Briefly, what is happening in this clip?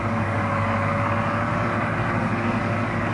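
Clayson M103 combine harvester running steadily while threshing wheat: its engine and threshing machinery make an even hum with several held whining tones.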